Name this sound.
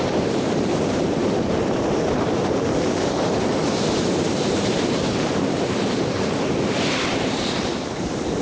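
wind noise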